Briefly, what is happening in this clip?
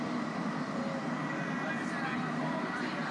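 Inside a Montreal metro Azur (MPM-10) rubber-tyred train running through a tunnel: a steady, loud roar.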